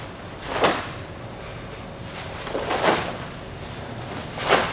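Four short rushing bursts, one to two seconds apart, from a karate practitioner's strikes and moves in a kenpo form.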